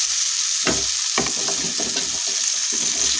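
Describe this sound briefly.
Potatoes frying in hot oil and spices in a nonstick kadhai, sizzling steadily, while a spatula scrapes and knocks against the pan several times as sliced green capsicum is added and stirred in.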